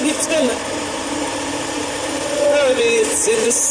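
Constant static hiss with garbled, wavering voice-like sounds that form no words: speech played in reverse from a phone app, mixed with a spirit-box radio's static. The high hiss grows louder near the end.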